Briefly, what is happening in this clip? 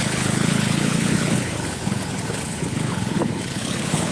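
Motorcycle with a modified exhaust running under way, a low, steady engine note that swells and eases a little, with rushing road and wind noise over it.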